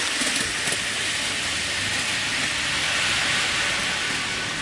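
Miniature live-steam locomotive LNER 1001 hauling a ridden passenger train past on the track: a steady rush of noise with a low rumble, easing off a little near the end.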